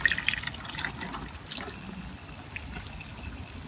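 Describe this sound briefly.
Thin stream of water pumped from a toy sink's faucet by a small DC pump running at 5 volts, spattering and dripping into the plastic basin.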